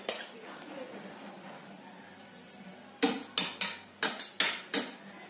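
A metal cake palette knife clinking and knocking against hard surfaces, giving sharp clicks: a few near the start, then a quick run of about six knocks between about three and four and a half seconds in.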